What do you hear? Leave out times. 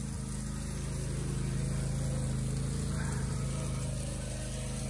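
Meat sizzling on a large charcoal grill.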